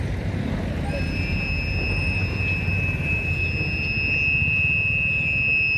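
Horn of an approaching Japanese-built electric locomotive, E 1262, sounding one long, steady, high blast that begins about half a second in, over a steady low rumble.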